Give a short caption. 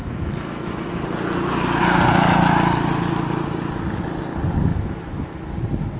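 A motor vehicle passing close by.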